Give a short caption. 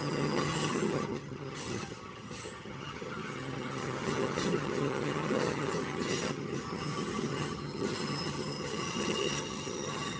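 Loaded iron-ore gondola wagons rolling past close by: steady rumble of steel wheels on the rails, with irregular clatter and thin high-pitched wheel squeals that come and go.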